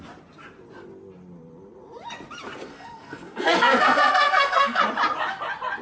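Husky puppy yowling while being pinned on its back in rough play: a few rising whines about halfway through, then a loud, wavering, drawn-out howl-like cry for about two seconds near the end.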